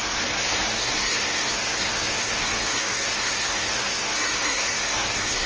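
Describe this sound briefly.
Heavy pre-monsoon rain pouring steadily onto trees, foliage and ground.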